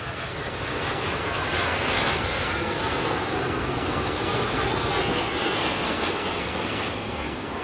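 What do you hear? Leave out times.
Boeing 757's two Pratt & Whitney PW2000 turbofans on landing approach.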